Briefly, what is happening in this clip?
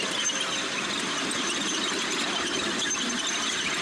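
Miniature railway train hauled by a miniature Intercity 125 locomotive running along the track, a steady loud running noise.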